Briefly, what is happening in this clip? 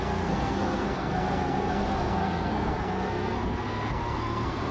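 Go-kart heard from the driver's seat while lapping a track: the motor's whine rises and falls in pitch as it speeds up and slows, over a steady low rumble.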